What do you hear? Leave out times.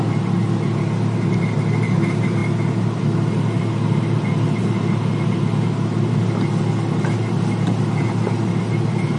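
A steady mechanical hum with a faint high whine, unchanging throughout, while a wok of black chicken adobo cooks down on the stove.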